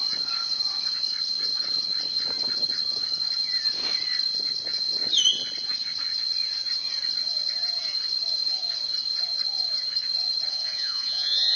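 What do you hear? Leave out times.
A steady, high-pitched insect drone pulsing rapidly.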